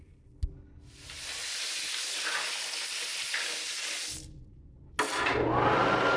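Sink faucet running while hands are washed under it, for about three seconds. After a short pause a push-button electric hand dryer starts with a sudden rush of air and a steady motor whine that rises slightly in pitch as it comes up to speed, then holds.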